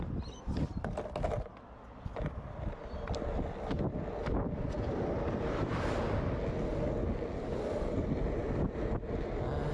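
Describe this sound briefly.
Skateboard wheels rolling on smooth asphalt with wind buffeting the microphone, and occasional sharp clicks.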